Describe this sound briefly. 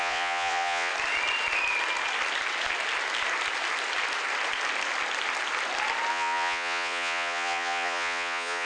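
Audience applauding steadily.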